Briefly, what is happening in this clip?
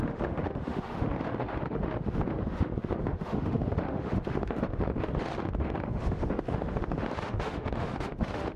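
Strong wind buffeting the microphone: a loud, unbroken rumbling rush.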